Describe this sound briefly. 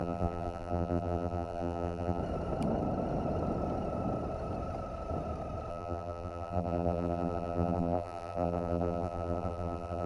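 Triumph Tiger 800's three-cylinder engine running at low speed on a rough, rocky dirt track, with a steady whine over it and heavy wind and rough-ground noise on the helmet-mounted microphone.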